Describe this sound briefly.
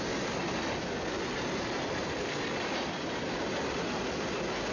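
Freight train cars rolling past close by: a steady, loud rumble of steel wheels on rail.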